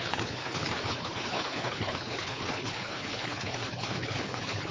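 Light rain falling steadily, an even hiss with no distinct drops standing out, over a faint low rumble.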